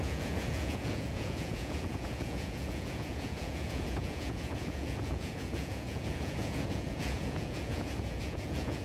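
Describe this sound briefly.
A passenger train running across a riveted steel truss bridge, heard from inside the carriage at the window: a steady rumble of wheels on the rails.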